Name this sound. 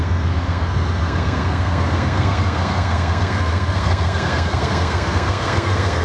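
freight train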